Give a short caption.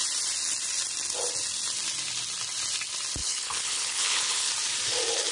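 Fish fillets frying: a steady sizzle with scattered small pops and ticks.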